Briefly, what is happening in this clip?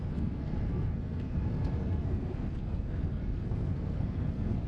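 Airbus A380 cabin noise at takeoff thrust.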